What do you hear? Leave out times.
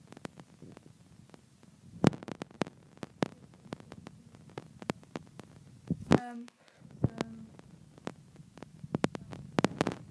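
Handling noise: scattered light clicks and taps at irregular intervals as hands work in and around a small plastic tub, over a low steady hum.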